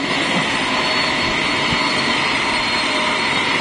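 Steady, unchanging background noise: a continuous even hiss with a faint high hum running through it.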